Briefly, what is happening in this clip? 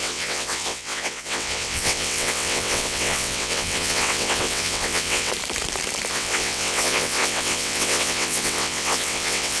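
Rain falling steadily, a dense patter of many small drops.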